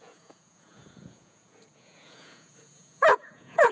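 German shepherd barking twice near the end, about half a second apart, over crickets trilling steadily.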